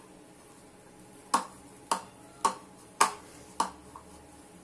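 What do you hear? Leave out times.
A hand kneading soft gulab jamun dough in a ceramic bowl.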